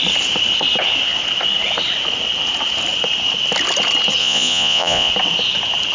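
Insects droning at one steady high pitch, with a scattering of faint clicks and light knocks and one sharper tick about four and a half seconds in.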